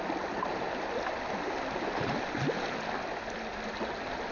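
Steady rush of river water flowing past the boat, with a couple of short rising squeaks a little past halfway.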